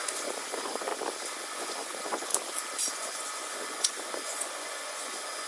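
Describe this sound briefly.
A Rottweiler chewing and crunching raw turkey necks, cracking the bones: irregular sharp cracks and wet chewing noises.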